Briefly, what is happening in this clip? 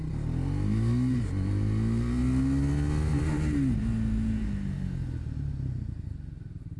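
Triumph Speed 400's single-cylinder engine. After a sharp click, it is revved in short repeated blips.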